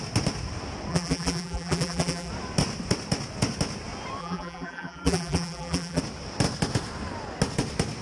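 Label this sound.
fireworks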